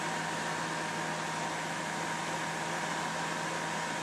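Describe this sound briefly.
Small aircraft engine running steadily in flight: a constant drone that holds the same pitch throughout, with a thin steady whine above it and a rush of noise.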